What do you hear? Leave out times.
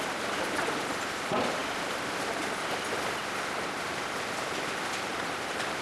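Steady hiss of water noise in an indoor swimming pool hall.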